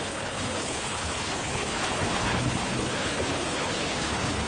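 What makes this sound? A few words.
ambient noise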